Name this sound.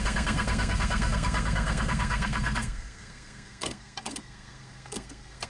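starter motor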